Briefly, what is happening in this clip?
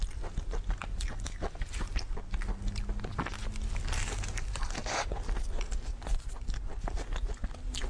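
Biting into and chewing a custard-filled cream puff with a crunchy cookie crust.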